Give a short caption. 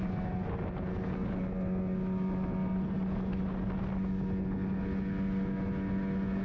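Outboard motor running at a steady speed, driving a fiberglass fishing boat along.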